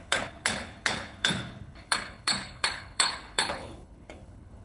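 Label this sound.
hammer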